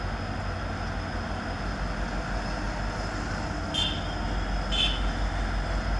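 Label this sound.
diesel locomotive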